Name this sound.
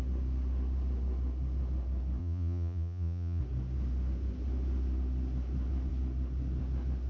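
boat engine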